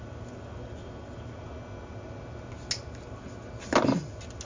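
Tools being handled on a workbench: a sharp click about three seconds in, then a louder brief clatter about a second later and a few small ticks, over a steady low hum.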